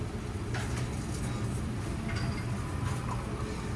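Steady low hum of the restaurant's air extraction around a tabletop yakiniku grill, with a few light clicks of chopsticks and dishes.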